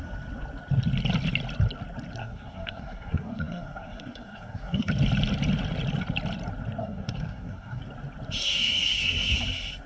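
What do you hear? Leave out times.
Scuba diver breathing underwater through a regulator.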